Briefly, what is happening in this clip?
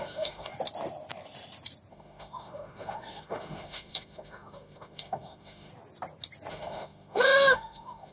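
Hand shears snipping through a sheep's fleece in faint, quick clicks. Four short, loud calls from a farm animal cut across them.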